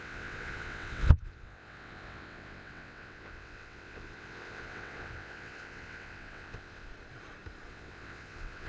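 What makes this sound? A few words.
whitewater rapids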